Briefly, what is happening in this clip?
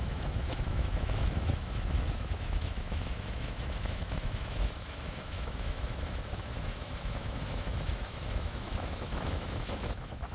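Wind buffeting the microphone on a moving pontoon boat, a steady low rumble over the hum of its outboard motor and water rushing past the hull.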